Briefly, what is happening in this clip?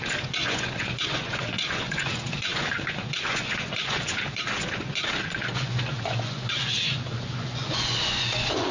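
Fried chicken pieces for dakgangjeong tossed in bubbling sauce in a large wok, a metal spatula scraping and clinking against the pan over the sizzle.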